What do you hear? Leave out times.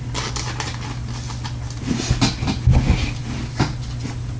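Hands handling trading cards and a card-pack wrapper.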